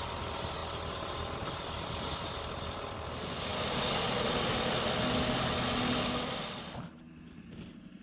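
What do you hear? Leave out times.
Warn 16.5ti electric winch hauling steel cable onto its drum under load during a vehicle recovery, with truck engines running.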